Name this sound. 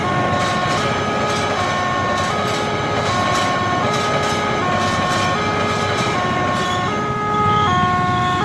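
level crossing alarm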